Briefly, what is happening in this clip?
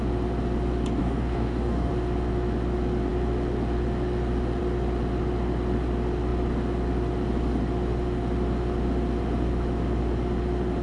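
Heat gun running steadily, its fan blowing hot air with a steady whine over a low hum, heating solder on a circuit board.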